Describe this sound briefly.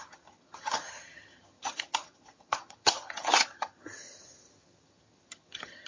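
Sharp plastic clicks and clacks from a plastic toy M1911 pistol and its magazine being handled while foam rounds are loaded.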